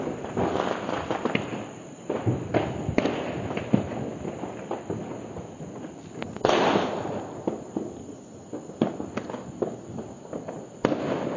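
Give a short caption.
Fireworks going off: rockets launching and bursting amid a near-continuous crackle of pops, with a few louder bangs spread through.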